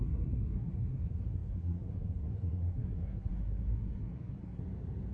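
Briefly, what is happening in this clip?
Steady low rumble of a car driving at speed, heard from inside the cabin: tyre and engine noise.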